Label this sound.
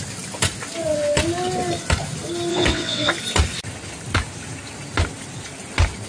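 hand tool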